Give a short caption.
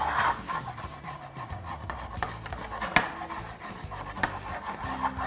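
Fondant smoother rubbed along the sides of a fondant-covered cake, smoothing the edges: soft, irregular rubbing strokes with a couple of light taps.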